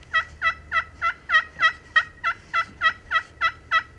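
A long, even series of hen-style wild turkey yelps, about three a second, stopping about four seconds in.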